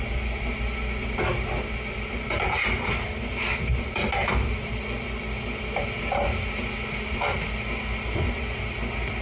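A utensil stirring and scraping food in a saucepan on the stove, with a few sharp knocks against the pot. The busiest spell is a little under a second to about two seconds long, from nearly two and a half seconds in, and a couple of single knocks follow. A steady faint high whine runs underneath.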